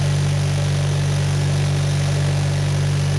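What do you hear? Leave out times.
Engine of a 520-SC Snow Chucker running at a steady, even pitch while the machine is ridden along, heard close to its upright exhaust stack.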